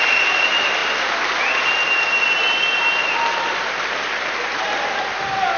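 Live audience applauding the announcement of the bout's winner, the applause slowly dying down.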